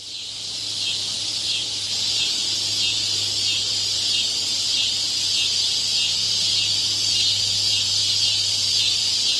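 A chorus of cicadas: a very loud, steady high-pitched buzz with a fast pulsing texture, swelling in over the first second, with a low steady hum underneath.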